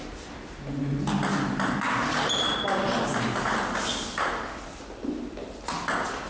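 Table tennis rally: the celluloid ball clicking off the table and the rubber paddles in quick, uneven succession. There are two bursts of play, one starting about a second in and another after about six seconds, with a quieter gap between them.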